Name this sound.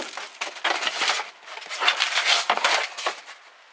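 crunching debris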